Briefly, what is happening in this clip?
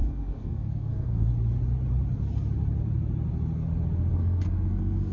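A car driving on wet city streets, heard from inside the cabin.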